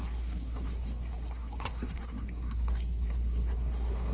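Water lapping and trickling against a boat hull, with small scattered drips over a steady low rumble of wind.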